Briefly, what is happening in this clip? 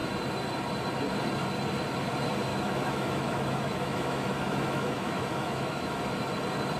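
Steady drone of an LC-130H Hercules' four turboprop engines and propellers, heard from inside the flight deck in flight.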